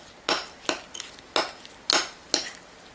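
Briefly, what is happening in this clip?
Kitchen knife chopping onion on a plastic cutting board.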